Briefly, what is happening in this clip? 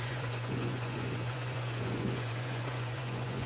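Red wine and mushroom reduction sauce simmering in a pan, a steady bubbling hiss with a few faint soft pops, over a constant low hum.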